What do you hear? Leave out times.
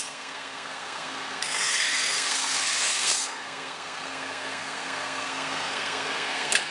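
A few light clicks of small sheet-steel pieces being handled.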